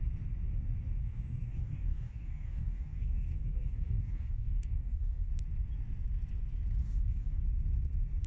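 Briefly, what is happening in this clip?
Steady low rumble of a moving coach's engine and tyres on the road, heard from inside the passenger cabin, with occasional faint clicks.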